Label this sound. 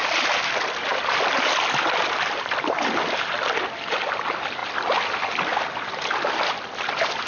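splashing water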